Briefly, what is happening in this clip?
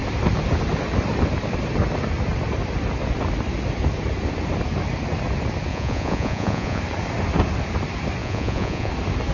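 Rough surf breaking steadily on a sandy beach, with wind buffeting the microphone.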